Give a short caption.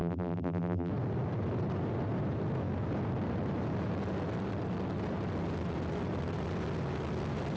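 Ariane 5 rocket climbing after liftoff, its solid boosters and Vulcain main engine making a loud, steady rumbling roar.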